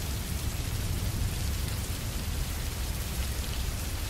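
A low, steady hiss like rainfall with a low rumble beneath it, an ambience bed with no distinct events.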